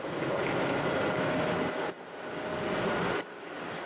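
Air rushing through a MistAway mist-collector blow-off box: one stretch of about two seconds, a brief break, then about one second more before it drops off, with a faint steady whine under it.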